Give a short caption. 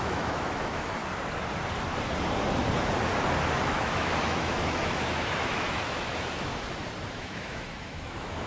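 Ocean waves washing onto a shore.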